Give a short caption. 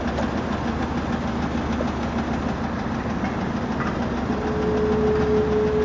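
Steady low mechanical hum, engine-like.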